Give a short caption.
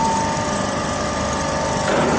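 Steady hum of machinery running.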